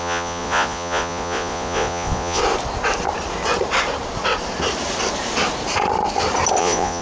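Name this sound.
dog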